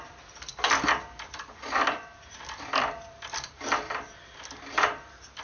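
Flywheel of a Briggs & Stratton V-twin turned over by hand with the starter pinion meshed into its new ring gear: short metallic clicks with a brief ring, about one a second.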